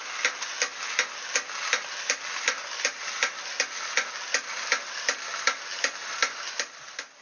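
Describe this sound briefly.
Salvaged DVD drive mechanism's small motor and plastic gears switched on and running steadily, a continuous whirr with rapid, even clicking, driving a crawler robot.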